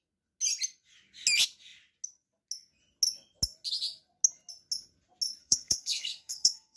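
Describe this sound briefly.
Lovebird calling in a string of short, sharp, high chirps.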